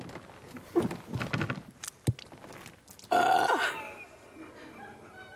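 A person making short wordless vocal noises, mixed with a few sharp knocks, with a louder voiced sound that falls in pitch about three and a half seconds in.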